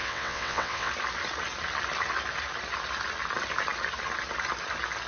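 Pandan-leaf-wrapped chicken pieces deep-frying in hot canola oil in a wok: a steady, dense sizzle and bubbling of the oil as more pieces are lowered in with tongs.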